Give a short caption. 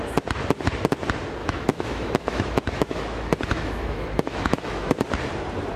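Fireworks display.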